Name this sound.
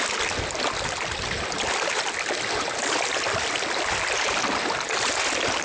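lake waves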